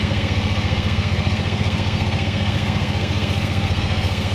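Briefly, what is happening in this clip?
Large bandsaw mill running steadily: a constant low machine hum with a steady hiss on top.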